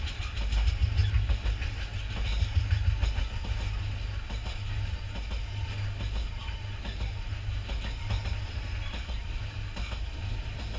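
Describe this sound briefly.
Freight train of enclosed car-carrier wagons rolling past close by, wheels clattering over the rail joints over a steady low rumble.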